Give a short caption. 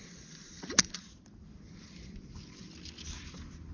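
Spinning rod and reel being handled while fishing: scattered sharp clicks.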